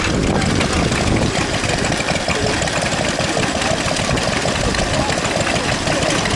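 Small vintage single-cylinder stationary engines running steadily, with a rapid, even beat of firing knocks; one drives a grain mill by a flat belt and another drives a water pump.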